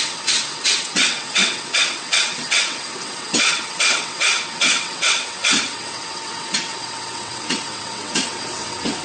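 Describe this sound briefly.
Steel parts being tapped with a metal tool.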